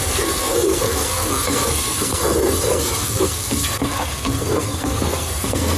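Peas and ground spices frying in oil in a pot, a steady sizzle, with a spatula scraping and knocking against the pan a few times as they are stirred.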